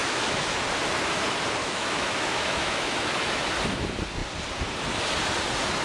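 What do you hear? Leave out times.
Wind-driven lake surf breaking on the shore in a windstorm: a dense, steady rush of crashing water, with strong gusts buffeting the microphone.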